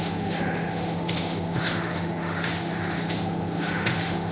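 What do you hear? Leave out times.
Oiled hands squishing and kneading a sticky ground-prawn paste on a steel plate, a string of soft wet clicks, over a steady machine hum.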